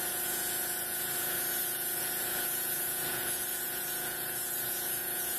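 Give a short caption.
Compressed-air spray gun spraying ship's red-lead primer onto a 1968 VW Beetle floor pan: a steady hiss of air and paint, with a steady mechanical whine underneath.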